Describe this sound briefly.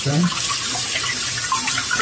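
Kitchen tap running into a stainless steel sink while a raw whole chicken is rinsed under it.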